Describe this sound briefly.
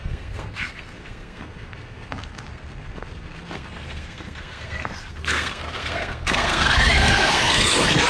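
Traxxas E-Maxx RC monster truck with a brushless VXL motor, driven hard on a 4S LiPo: bursts of electric motor and drivetrain whine that rise and fall with the throttle, with tyre noise on gravel and pavement.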